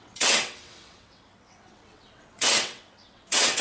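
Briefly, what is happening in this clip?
APS 1911 gas blowback airsoft pistol firing about ten single shots, each a sharp crack with the slide cycling back.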